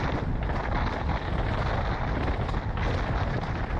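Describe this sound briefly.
Wind rushing over the camera's microphone together with the continuous rattle, tyre noise and small knocks of an enduro mountain bike descending a dirt trail at speed.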